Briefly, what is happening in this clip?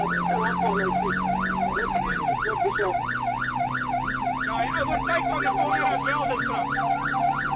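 Emergency vehicle siren on a car being driven at speed, heard from inside the cabin.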